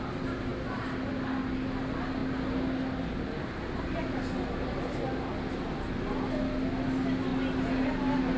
In the station platform
Sony PCM D50+ Soundman OKM II
New Taipei City, Ruifang District, 民權街鐵路巷8號